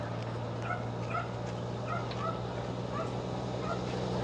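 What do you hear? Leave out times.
Diesel engine of a road-train prime mover pulling double tanker trailers, a steady drone that grows louder as the truck approaches. Birds call in short repeated chirps over it through the first two-thirds.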